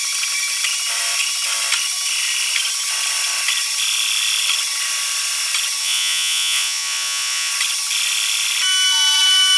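MakerBot Replicator 2 3D printer's stepper motors whining in short, high-pitched runs of shifting tones as the print head moves over the part. The sound turns louder and steadier near the end.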